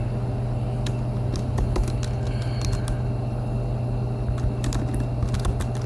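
Computer keyboard keystrokes: a few irregular, scattered key clicks as text is typed, over a steady low hum.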